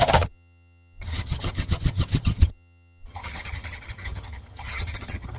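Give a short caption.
Pen scribbling on paper in several quick scratchy strokes, with short silent gaps between them; the last strokes are fainter.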